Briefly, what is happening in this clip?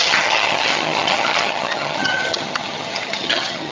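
Audience applause fading away, thinning to scattered claps.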